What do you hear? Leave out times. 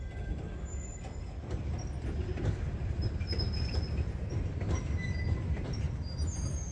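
Freight cars of a CSX welded-rail train rolling slowly past in reverse: a steady low rumble of wheels on rail with scattered thin squeals.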